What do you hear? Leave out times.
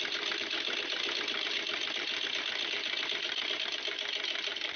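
Black domestic sewing machine stitching a straight seam at a steady, fast clatter.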